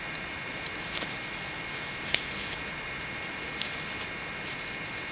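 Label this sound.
knitting needles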